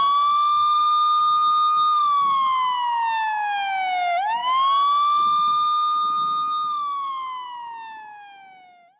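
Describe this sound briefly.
Fire engine siren wailing.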